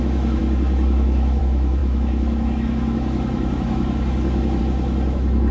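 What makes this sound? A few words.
boat engine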